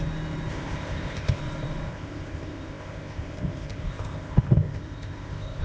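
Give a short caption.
Case IH Magnum tractor's diesel engine running steadily under load as it pulls a no-till drill, heard from inside the cab, with scattered small clicks and rattles.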